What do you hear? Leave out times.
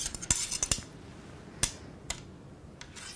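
Ramrod being worked up and down the barrel of a muzzleloading shotgun to seat the charge: metal scraping and rubbing.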